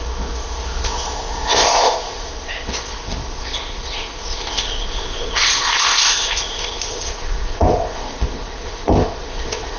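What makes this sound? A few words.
rooster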